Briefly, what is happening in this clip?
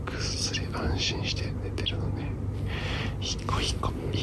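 A person whispering softly, with many short hissy, clicky sounds scattered irregularly over a low steady hum.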